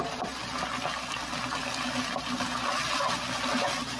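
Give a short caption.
Ground pork sizzling as it is stir-fried in a nonstick pan: a steady hiss, with a spatula scraping and clicking against the pan now and then.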